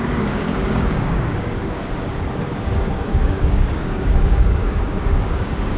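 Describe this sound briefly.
Street traffic.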